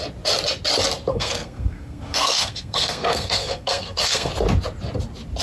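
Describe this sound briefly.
Turkish Van cat batting a hairpin across a laminate floor.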